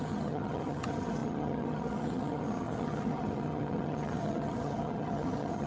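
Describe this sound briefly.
A steady mechanical hum with several held tones over a low rushing noise.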